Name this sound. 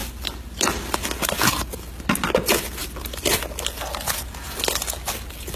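slime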